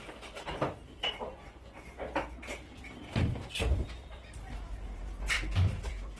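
Teak-veneered wooden wall-cupboard doors being swung on their hinges and knocked shut against the cabinet frame: a run of sharp wooden knocks, two close pairs standing out, the loudest about five and a half seconds in.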